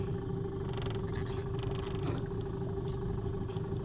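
Boat engine running steadily at low speed: an even drone with a constant hum, with a few faint clicks of handling on top.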